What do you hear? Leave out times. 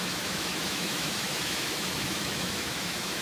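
Storm rain falling steadily, an even hiss with no letup.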